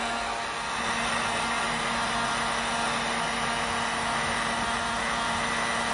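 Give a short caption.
Electric heat gun blowing steadily, a rush of hot air over the steady hum of its fan motor. It is aimed at wood veneer to heat it without water.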